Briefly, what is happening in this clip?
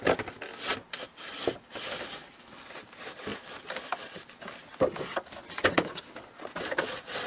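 Cardboard box and plastic packaging being handled as a model car is worked out of its box: irregular scraping, rubbing and tapping sounds.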